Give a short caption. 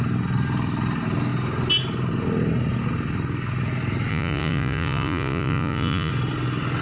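Two-wheel hand tractor's single-cylinder diesel engine running steadily as it pulls a loaded trailer along the road.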